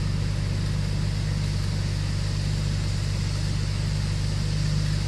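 Car engine idling with a steady low hum, under an even, steady hiss from the automatic car wash's spraying and machinery.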